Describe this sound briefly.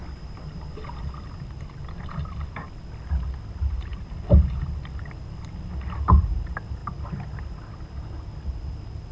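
Kayak paddling on calm water: paddle strokes with water swishing and dripping.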